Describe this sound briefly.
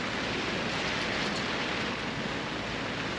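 Strong storm wind with rain: a steady rushing noise with no distinct gusts or impacts.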